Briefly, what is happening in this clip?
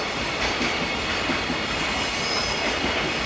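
Freight train of container flatcars rolling past: a steady rumble of steel wheels on the rails.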